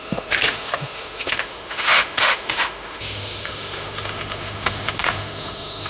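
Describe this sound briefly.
Woodland birds singing, with high chirps and trills throughout.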